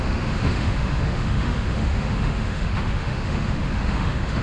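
Strong wind buffeting the microphone as a steady low rumble, over the rush of rough sea around a sailing catamaran.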